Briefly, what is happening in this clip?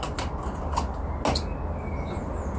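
A plastic bottle of methylated spirit being handled.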